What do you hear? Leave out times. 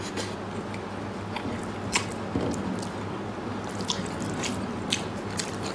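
Close-miked chewing and wet mouth smacks of a person eating rice and dal by hand, with many short clicks scattered throughout.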